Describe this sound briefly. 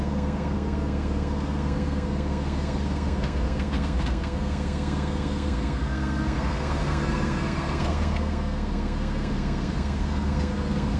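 Diesel engine of a JCB Pothole Pro running steadily, its pitch shifting a little as the machine works.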